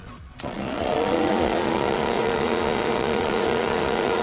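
Sun Joe electric pressure washer starting up as the trigger is pulled, about three-quarters of half a second in: the motor and pump rise in pitch for about half a second, then run steadily. Over it is the hiss of a straight-stream jet striking concrete.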